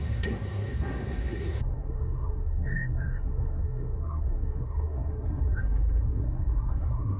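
A steady hiss, then after an abrupt cut about one and a half seconds in, a whistled tune of short single notes, some sliding in pitch, over a low steady hum.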